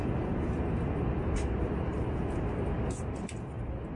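Steady in-flight cabin noise of an Airbus A320, a constant rush of air and engine noise. A few light clinks and clicks sound from the drinks trolley, about one and a half seconds in and around three seconds in.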